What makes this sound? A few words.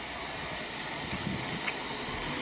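ambient noise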